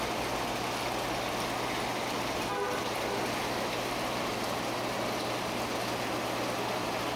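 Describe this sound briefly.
Steady rush of running water from an aquarium's water circulation, even and unbroken, over a low steady hum.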